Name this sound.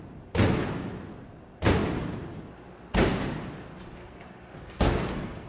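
glass breaking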